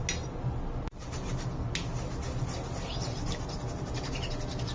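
Silicone spatula stirring and scraping a liquid egg mixture around a stainless steel bowl, with a few sharp clicks against the metal, over a steady low hum.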